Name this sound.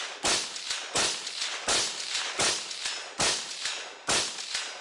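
rifle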